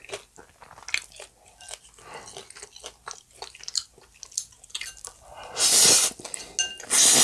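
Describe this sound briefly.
Close-miked chewing of crispy fried pork cutlet, a dense run of small crunches.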